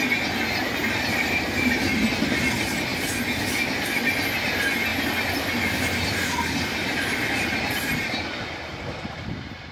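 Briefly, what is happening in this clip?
Passenger coaches passing close at speed, their wheels on the rails giving a loud, steady noise with a high-pitched hiss.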